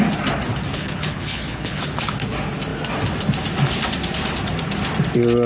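Shimano rear hub's freehub ticking as the rear wheel turns: a run of light, quick clicks that grows denser and more even over the last few seconds.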